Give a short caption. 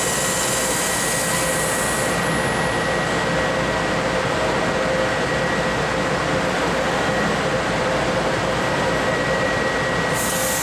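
Tanaka 6 kW laser cutting machine cutting quarter-inch mild steel plate: a loud, steady mechanical noise with two steady whining tones.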